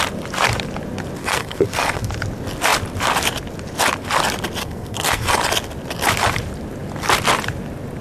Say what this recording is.
Sound effects > Objects / House appliances
Bolsa plastico mojada Honduras
La Tigra was the first national park in Honduras (established in 1980) and provides over 30% of the drinking water for Tegucigalpa.
plastic, park, wet, bag, Honduras, PERCUSIVE